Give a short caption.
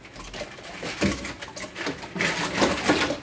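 Aquarium stones being poured and spread by hand in a container of shallow water.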